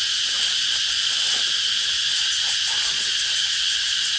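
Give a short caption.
Insects chirring in a steady, high, continuous drone.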